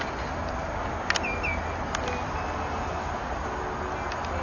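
Wetland field ambience: a steady high insect drone over a low rumble, with a few faint clicks and two short high chirps about a second in.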